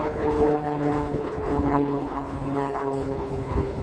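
Propeller-driven aerobatic display plane flying overhead, its engine a continuous drone whose pitch wavers and drops slightly as it manoeuvres.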